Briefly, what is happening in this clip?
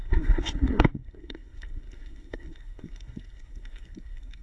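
Water heard with the microphone underwater: muffled sloshing and gurgling with scattered sharp clicks and knocks.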